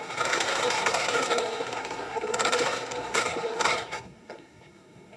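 Electric domestic sewing machine running at speed, stitching a seam through layered cotton patchwork strips, then stopping about four seconds in.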